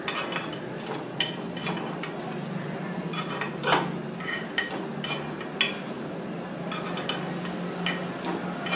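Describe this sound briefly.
A metal utensil clicking and scraping against a nonstick appe pan as cooked rava appe are turned and lifted out of its cups: many short, irregular clicks over a steady sizzling hiss.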